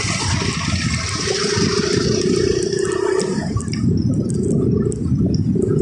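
Motorcycle riding through slow traffic: wind rushing over the microphone on top of the engine's low running note, with the hissy part of the rush easing off about three and a half seconds in.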